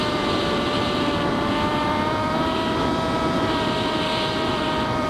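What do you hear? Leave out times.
Electric motor and propeller of an FT-Explorer foam FPV plane, picked up by its onboard camera in flight: a steady whine of several held tones over a rush of wind on the microphone.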